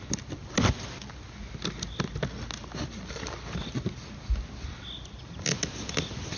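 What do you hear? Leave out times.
Knife cutting and scraping along the packing tape and plastic straps of a cardboard box, with scattered sharp clicks and snaps.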